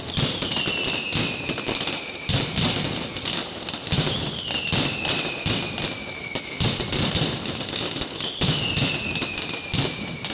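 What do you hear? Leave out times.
Mascletà firecrackers going off in a dense, continuous barrage of loud bangs.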